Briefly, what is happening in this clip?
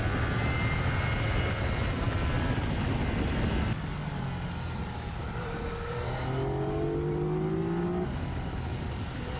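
Yamaha XSR900's three-cylinder engine pulling hard under a rider, its revs climbing and falling again and again as the bike accelerates and backs off through the bends.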